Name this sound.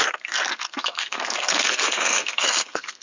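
rustling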